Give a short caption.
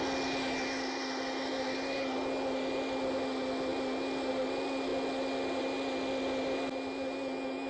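Electric blender running steadily, blending kale leaves, almonds, lime, frozen banana and water into a smoothie.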